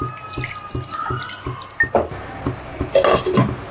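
Water poured into a pan of chicken curry, then a glass pan lid clattering down onto the rim with several sharp clinks about three seconds in.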